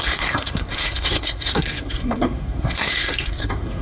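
A bundle of dry bamboo drinking straws clattering and clicking together as it is handled. There is a denser clatter at the start and again about three seconds in, with scattered single clicks between.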